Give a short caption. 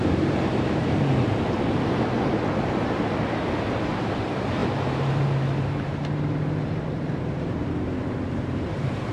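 Ocean surf breaking and washing up a sandy beach, a continuous rushing wash that swells and eases.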